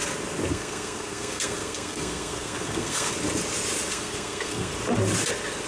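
Steady low background hum heard from inside a car waiting at a drive-thru window, with scattered light clicks and taps, and a short voice sound about five seconds in.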